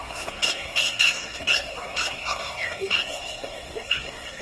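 Lapwings giving repeated sharp, high alarm calls, about two a second, some with a short falling slur, as they mob a dhole, a predator near their nest and chicks.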